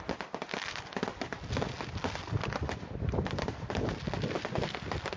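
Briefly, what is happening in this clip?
Fireworks display going off in quick succession: a dense stream of crackling and sharp pops, with a low rumble underneath.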